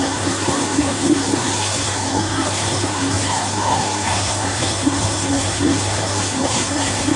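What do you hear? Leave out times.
Hyco push-button hand dryer running, a steady blowing rush over a constant low motor hum as hands are held under the outlet.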